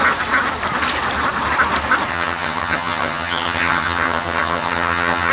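A large flock of domestic ducks quacking, with many short calls overlapping continuously.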